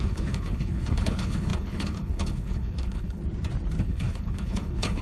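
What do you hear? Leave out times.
Vehicle driving over a rough, snow-covered dirt track, heard inside the cab: a steady low engine and tyre rumble with frequent knocks and rattles as the vehicle bounces over the bumps.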